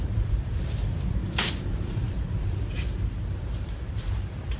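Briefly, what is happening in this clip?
Glued wooden strips being handled and pressed into a bending jig: faint rubbing and a few scattered knocks.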